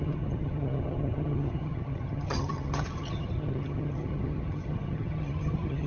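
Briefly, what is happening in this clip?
A tennis serve.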